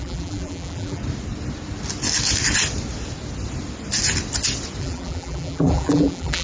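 Fingers rubbing and squeezing glitter-coated foam balls from a slime, giving two short crackly bursts, then two soft squelches near the end as the hands press into the slime.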